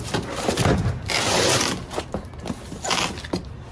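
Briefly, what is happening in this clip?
Large cardboard box holding a boxed steel table being handled and opened on concrete: scattered knocks and thumps.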